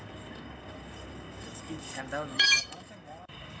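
A sharp metallic clink with a brief bright ring, about two-thirds of the way in, from steel tools or lug nuts while a car wheel is being changed. Low voices and steady background noise run under it.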